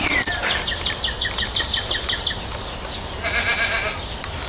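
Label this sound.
lamb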